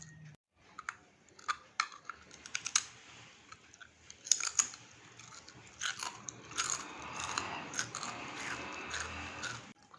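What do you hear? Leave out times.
Close-miked eating sounds of chow mein noodles and crackers: sharp crunching bites and wet chewing.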